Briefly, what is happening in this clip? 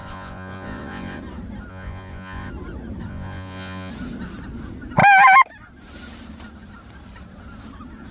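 A flock of wild geese honking steadily overhead.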